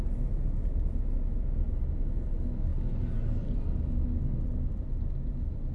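Steady low rumble of a car driving along a road, with engine and tyre noise heard from inside the cabin.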